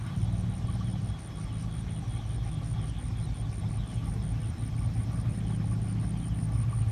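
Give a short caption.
A steady low hum of a motor running.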